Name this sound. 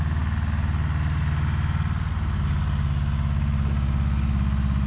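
tractor engine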